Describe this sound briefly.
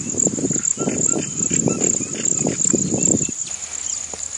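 Insects, crickets, chirring in one steady high tone.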